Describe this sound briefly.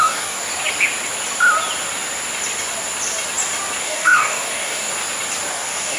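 Birds calling outdoors.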